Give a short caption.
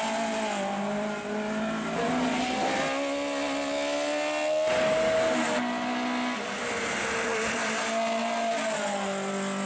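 Small hatchback race car's engine driven hard at high revs, its pitch climbing through each gear and dropping back at each shift or lift, over several separate runs.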